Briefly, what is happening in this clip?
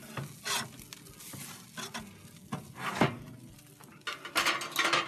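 Metal spatula scraping and knocking on a grill grate while digging out a burger patty that fell through, in irregular scrapes and clanks.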